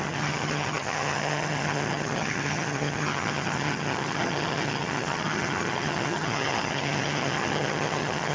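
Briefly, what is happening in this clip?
Steady loud hum and hiss of indoor ice-rink machinery, with a low drone throughout and a few faint knocks from hockey sticks and skates on the ice.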